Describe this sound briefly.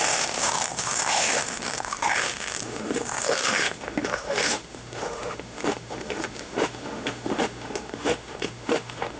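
Bites into a crisp toasted sandwich filled with Nutella.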